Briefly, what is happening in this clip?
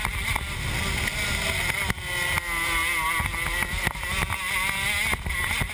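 TM K9c 125 cc two-stroke shifter kart engine at racing speed, heard onboard. Its pitch climbs and drops several times as it pulls up through the gears and slows for corners.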